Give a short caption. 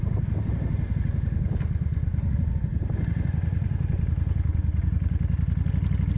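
Yamaha XVS 650 Drag Star Classic's V-twin engine running under way, heard from the rider's helmet. Its pitch rises gradually as the bike pulls along, holds.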